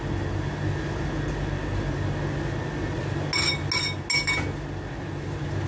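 Metal spoon scraping and clinking against a bowl while scooping out filling: a short scrape near the start, then three sharp ringing clinks in quick succession a little past halfway.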